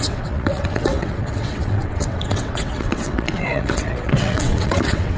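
Tennis ball struck by rackets and bouncing on a hard court. There are sharp pops about half a second in and twice close together near the end, over a steady low hum.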